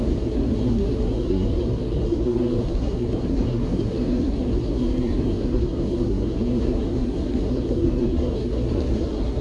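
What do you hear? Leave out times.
Honda CBR1000RR's inline-four engine droning steadily at cruising speed, heard from the rider's helmet with low wind rumble on the microphone.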